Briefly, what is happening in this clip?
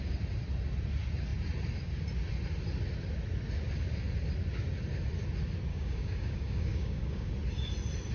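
Freight train's cars rolling past in a loud, steady low rumble on the rails.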